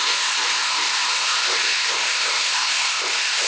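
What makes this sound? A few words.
steam locomotive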